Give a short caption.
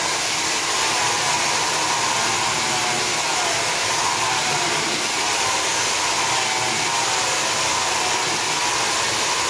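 Handheld electric diamond-blade wall saw cutting into a concrete wall, a steady loud grinding run with a whine that wavers as the blade works in the cut.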